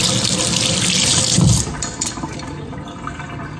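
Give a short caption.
Kitchen faucet running, rinsing dye off a freshly dyed knife handle scale held under the stream.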